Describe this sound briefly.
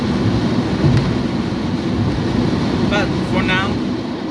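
Steady low road and engine rumble inside a moving car's cabin.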